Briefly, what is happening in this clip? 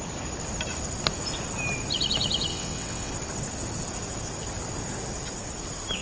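A steady, unbroken high-pitched insect trill runs on, with a few faint bird chirps over it.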